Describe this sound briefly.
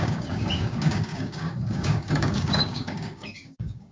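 Scratching and rustling in a canary cage, with clicks and a few very short, high canary chirps scattered through it.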